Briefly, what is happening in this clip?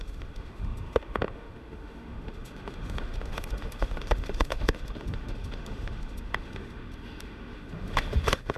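Harness-mounted action camera on a walking bull terrier, jostled by the dog's steps: a dense run of irregular clicks, knocks and rattles over a low rumble of wind and handling noise.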